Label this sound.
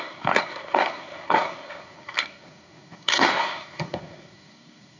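rifle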